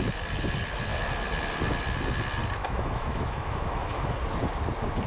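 Wind buffeting the microphone of a camera on a moving bicycle: a loud, steady low rumble. A faint steady high tone sits above it and stops about three seconds in.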